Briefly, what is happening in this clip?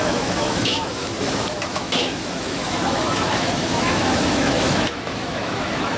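Busy street ambience: a steady din of many indistinct voices mixed with traffic noise.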